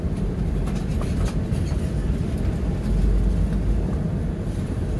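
Road noise heard from inside a vehicle's cab as it drives: a steady low rumble of engine and tyres, swelling a little in the middle, with a few faint clicks.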